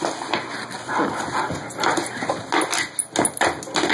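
A large dog working at a wooden treat puzzle board with paw and nose: irregular knocks and clacks of the wooden pieces and claws on the board, with the dog sniffing at it.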